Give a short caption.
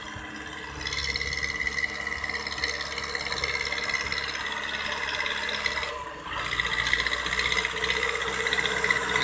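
Powertrac 4455 BT 60 HP diesel tractor engine running steadily under load while driving a rotavator through dry soil.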